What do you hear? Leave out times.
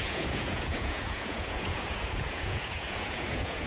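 Waves breaking and washing along a sandy shore, mixed with gusty wind rumbling on the microphone.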